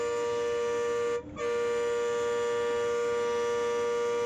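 Bus horn sounding loud on one steady tone, in two long blasts with a brief break about one and a half seconds in.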